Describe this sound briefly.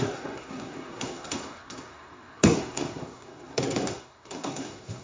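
Stiff 1.5-inch plastic hose being pushed and twisted by hand onto a plastic tee fitting, soaped to help it slide: irregular clicks, knocks and rubbing of plastic on plastic.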